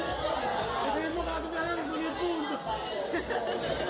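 Many people talking at once: steady, overlapping chatter of a crowded room, with no single voice standing out.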